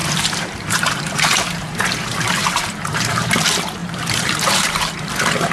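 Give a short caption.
Danby DWM17WDB portable top-load washer agitating a load in its wash cycle: water sloshing and swishing around the tub in repeated surges, over a low steady hum.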